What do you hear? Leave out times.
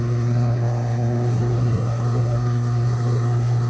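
Steady low drone of a large marine diesel engine idling, with fainter whining tones gliding up and down over it.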